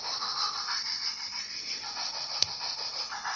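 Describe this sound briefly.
Train-Tech SFX10 model steam sound unit playing a steam locomotive's chuffing through its small speaker and amplifying tube: a tinny, fast, even chuff over a hiss.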